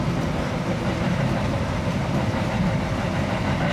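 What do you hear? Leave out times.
Seibu 2000 series electric train running at speed, heard from the driver's cab.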